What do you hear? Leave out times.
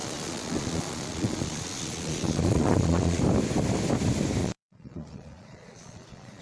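Wind buffeting the microphone over sea surf breaking on a rocky seawall, with rough swells in level.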